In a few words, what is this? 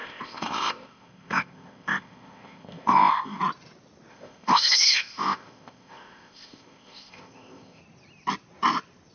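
macaque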